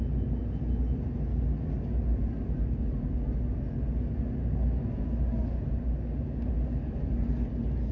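Interior of a WMATA 2000-series Metro railcar running on the track: a steady low rumble with a constant hum.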